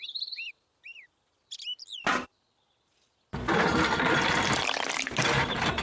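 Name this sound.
birds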